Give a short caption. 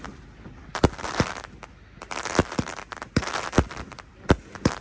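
Aerial firework shells launching and bursting in quick succession: a string of sharp bangs, with stretches of crackling hiss from the breaks between them.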